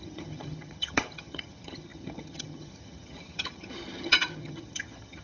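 Close-miked soft chewing of meringue roll cake, broken by several sharp clicks of a metal fork against a ceramic plate as the cake is cut.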